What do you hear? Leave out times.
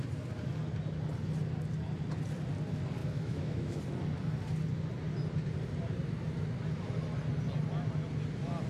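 A steady engine drone from a running vehicle, unchanging in pitch, with indistinct voices in the background.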